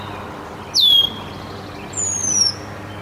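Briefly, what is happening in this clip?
A red-winged blackbird mobbing a bald eaglet.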